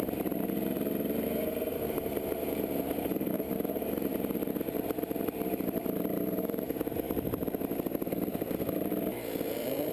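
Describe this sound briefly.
Kawasaki dirt bike engine running hard under the rider, its pitch rising and falling again and again as the throttle is worked, with faint clattering underneath.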